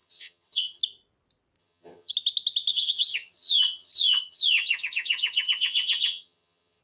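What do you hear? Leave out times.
Domestic canary singing: a few single chirps.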